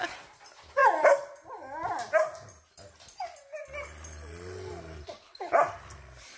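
Dogs vocalizing while they play-wrestle: a string of short whining, yipping calls, with a longer, lower growling call in the middle.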